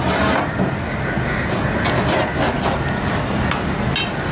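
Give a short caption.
Long metal ladle scraping and knocking against an aluminium cooking pot as rice is stirred through the stock.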